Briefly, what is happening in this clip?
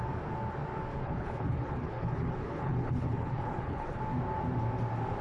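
Berlin S-Bahn class 485 electric multiple unit running, heard inside the passenger car: a steady low rumble with a steady whine above it.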